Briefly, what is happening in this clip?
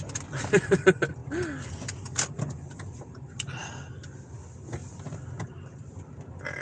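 Car cabin at low speed: a steady low hum of engine and road.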